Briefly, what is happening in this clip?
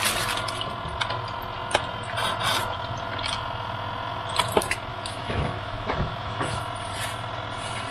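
Aluminium foil crinkling and rustling in bursts as a foil packet is handled and lifted off a toaster oven's wire rack, with scattered light clicks and knocks against the metal, over a faint steady hum.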